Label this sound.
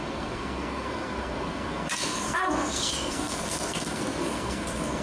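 water tap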